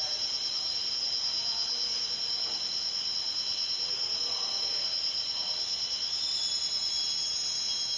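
Steady chorus of forest insects trilling at several high pitches at once. About six seconds in, another, higher-pitched insect joins in.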